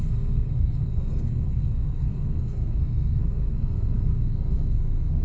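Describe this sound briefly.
Car driving slowly, heard from inside the cabin.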